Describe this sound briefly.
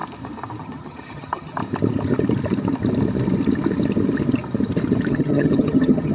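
A scuba diver breathing through a regulator, heard underwater.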